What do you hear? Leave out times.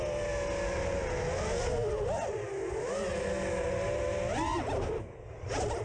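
Brushless motors of a 6-inch FPV quadcopter whining, the pitch sweeping up and down with each throttle change, over steady wind rumble on the onboard microphone.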